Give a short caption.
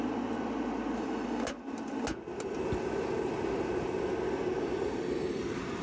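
Mr. Heater 38,000 BTU forced-air propane heater.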